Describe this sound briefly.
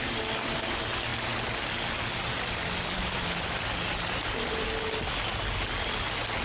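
Steady rain falling, an even hiss scattered with the ticks of single drops.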